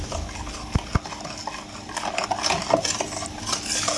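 Wire whisk stirring thin liquid cake batter in a bowl, faint, with the wires clinking lightly against the bowl, including two sharp clicks about a second in.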